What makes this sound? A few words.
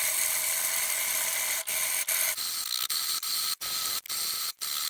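metal file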